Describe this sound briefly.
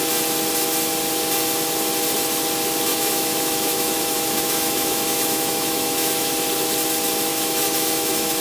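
Robinson R44 helicopter heard from inside the cabin: a steady drone of engine and rotors, several constant pitches over a hiss, unchanging throughout.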